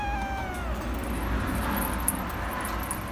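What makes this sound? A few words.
kitten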